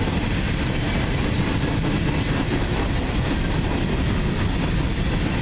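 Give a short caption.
Freight train cars, mostly covered hoppers, rolling past close by: a steady, loud rumble of steel wheels on the rails.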